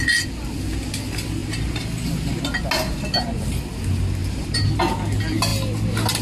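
Metal hoe and shovel blades scraping and clinking against the concrete drain and the debris in it, with a few sharp knocks, the loudest about two and a half seconds in. A low steady hum comes in about three and a half seconds in.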